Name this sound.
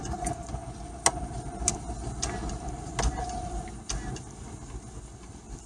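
car engine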